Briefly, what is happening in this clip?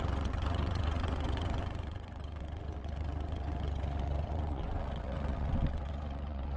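1937 Farmall F20's four-cylinder engine running unmuffled as the tractor is driven, loud up close.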